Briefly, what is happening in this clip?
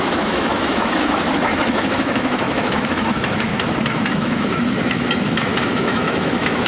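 A train running on track, with a dense, fast clicking of wheels over the rails above a steady rumble.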